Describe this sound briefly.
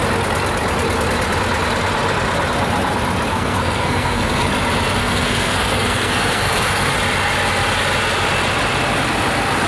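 Engines of a column of vintage tractors running on the road.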